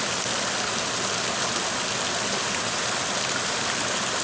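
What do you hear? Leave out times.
Small waterfall running and splashing over rocks: a steady rush of water.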